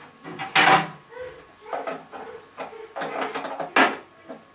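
Clattering and knocking of hand work on the plumbing fittings inside a concealed toilet cistern's service opening, as a flexible supply hose is fitted: two sharp clacks, about a second in and near the end, with scraping and rattling between.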